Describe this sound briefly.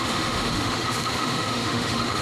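Garlic paste sizzling in hot oil in a frying pan as it nears golden, a steady frying hiss.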